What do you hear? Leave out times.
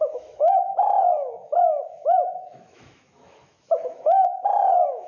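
Spotted dove (tekukur) cooing.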